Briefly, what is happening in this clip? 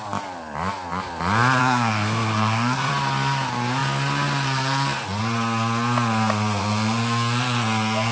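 Husqvarna 395XP two-stroke chainsaw cutting through branches, the engine revving up and down under load.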